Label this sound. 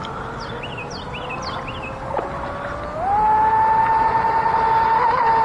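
RC boat motor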